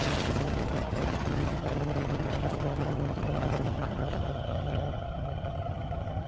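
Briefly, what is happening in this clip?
Motorcycle riding on the road.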